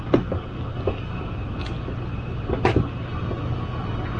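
A few sharp clicks and taps of small parts and tools being handled at a soldering bench, the loudest nearly three seconds in, over a steady low hum.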